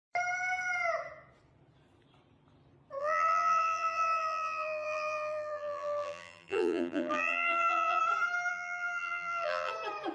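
A cat yowling (caterwauling) while squaring up to another cat: a short call, then two long drawn-out yowls of about three seconds each, each held at a steady pitch.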